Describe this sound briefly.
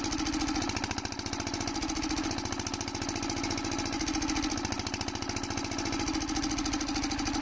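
Single-cylinder stationary diesel engine driving an irrigation water pump, running steadily with a fast, even firing beat. It has just been started after its jammed fuel-injector nozzle was freed and the injector refitted.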